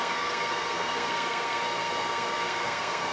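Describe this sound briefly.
Brown & Sharpe surface grinder running.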